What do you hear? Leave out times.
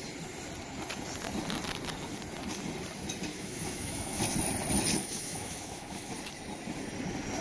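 A diesel-electric passenger train, locomotive CC204 with eight coaches, passes close by on a sharp curve. A low engine rumble builds as it approaches.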